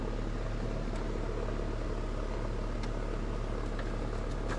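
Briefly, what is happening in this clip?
Outdoor air-conditioning condensing unit running: a steady hum of compressor and fan with a strong low drone. Scattered light clicks of hand tools and gauge fittings against the unit.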